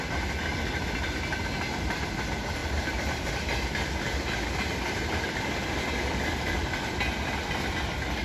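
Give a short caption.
2TE10MK twin-section diesel locomotive approaching with a freight train, its low engine rumble growing louder.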